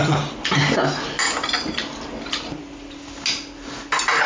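Cutlery clinking and tapping against dishes during a meal, with a string of light clinks scattered through and several in quick succession near the end.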